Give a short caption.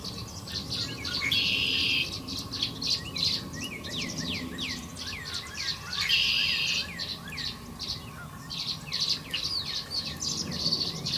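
Tree swallows chirping: many short chirps in quick succession.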